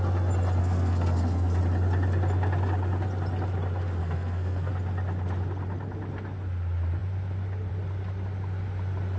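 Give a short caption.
Komatsu D37P bulldozer's diesel engine running under load with a steady deep drone.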